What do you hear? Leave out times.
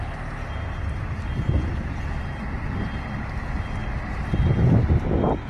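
Mercedes-Benz Actros semi truck's diesel engine running at low speed as it manoeuvres a bitrem (B-double) trailer rig.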